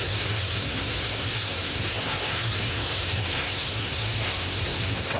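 Oil sizzling steadily as pieces of fish deep-fry in a frying pan. Two short knocks come near the end.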